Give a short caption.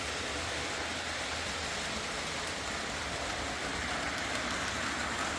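Lionel O-27 Alco diesel model trains running on three-rail tinplate track, a steady motor whir and wheel rumble that swells slightly a couple of times.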